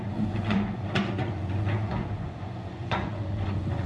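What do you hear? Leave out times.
Komatsu PC200 hydraulic excavator digging rocky soil: its diesel engine running steadily under load, with a hydraulic whine that rises and falls as the boom and bucket move. Scattered clanks and knocks of the steel bucket against stones.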